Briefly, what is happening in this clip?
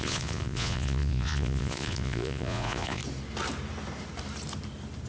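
Cardboard packaging and paper filler being handled: irregular rustling and crinkling with light clicks and taps as an eyeshadow palette is taken from its cardboard box, over a steady low hum.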